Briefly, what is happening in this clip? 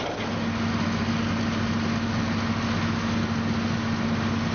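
John Deere 8820 Turbo combine harvester running in barley: its turbocharged diesel engine and threshing machinery drone together.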